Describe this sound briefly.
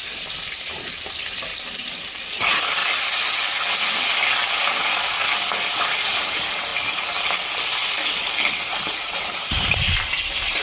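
Pieces of rohu fish frying in hot mustard oil in a metal kadai.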